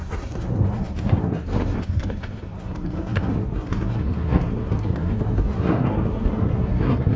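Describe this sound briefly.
A Canyon Torque carbon full-suspension mountain bike descending a leafy dirt singletrack: continuous tyre and wind rumble on the helmet microphone, with frequent knocks and rattles from the bike going over roots and stones.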